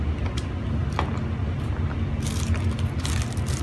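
A few light clicks, then a rustle about two and a half seconds in, as plastic felt-tip markers and their caps are handled, over a steady low hum.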